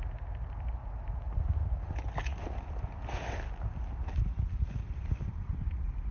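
Footsteps walking over scattered board debris and dry grass, irregular soft thumps and rustles, with a brief louder rustle about three seconds in.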